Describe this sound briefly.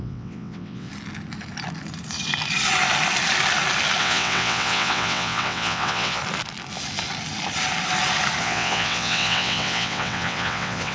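Eggs frying in hot oil in a wok on a camp stove. First the oil crackles lightly.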